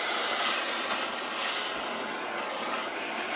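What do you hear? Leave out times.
Butane cartridge blowtorch flame hissing steadily as it scorches the carved wood surface, with a few faint clicks.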